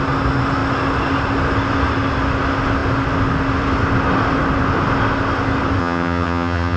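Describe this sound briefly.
Jet ski engine running at a steady speed, a constant hum under a broad rush of wind and water noise.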